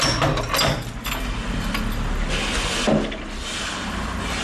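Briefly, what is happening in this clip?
Steady low rumble of street traffic, with the rustling and knocking of a hand-carried camera and a few sharp clicks and knocks.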